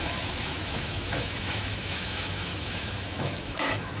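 Onion and spice masala frying in oil in a kadhai, sizzling steadily as a spatula stirs it. A sharp knock of the spatula against the pan near the end is the loudest moment.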